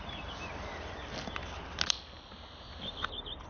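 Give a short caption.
Horse cropping grass, with a few short tearing clicks.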